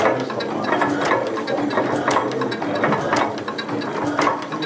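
Antique Foos stationary gas engine running, its valve gear and governor clicking and clattering in a steady rhythm, with a stronger stroke about once a second. Its exhaust is piped outside, so the mechanical clatter is heard rather than the exhaust.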